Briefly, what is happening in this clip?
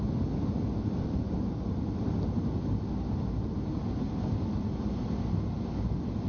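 Steady rumble inside the cabin of a Boeing 757-200 as it rolls along the ground after landing, with the engines and the rolling gear blended into one even noise.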